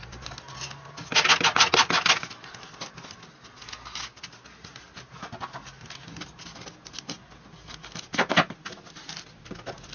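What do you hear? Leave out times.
Decorative paper being handled and rubbed down onto bookbinding board: rustling, crinkling and rubbing in irregular bursts, with a few light clicks.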